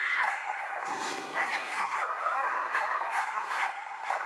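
A dog yipping and whining in an almost unbroken run of high, wavering cries.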